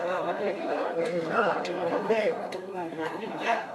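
Several people talking over each other during a meal, with occasional light clinks of cutlery and dishes.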